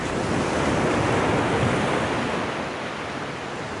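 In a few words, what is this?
surf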